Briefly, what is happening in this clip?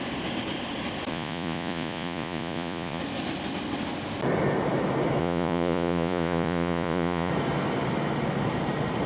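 Steady jet-aircraft engine noise at an airport apron, a continuous rumble.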